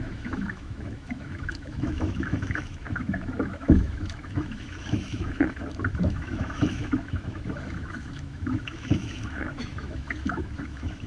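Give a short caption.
Paddle strokes splashing and water slapping against the hull of a Wilderness Systems Ride 135 sit-on-top fishing kayak moving through choppy water. Wind rumbles on the microphone in a few stronger gusts.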